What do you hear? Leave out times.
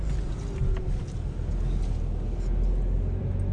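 Four-wheel-drive vehicle driving on soft sand, heard from inside the cabin: a steady low engine and tyre rumble with a wavering hum.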